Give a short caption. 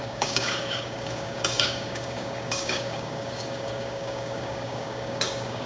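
Kitchenware clinking: a utensil and small bowls or containers knocked together on the counter in a scattering of sharp clinks.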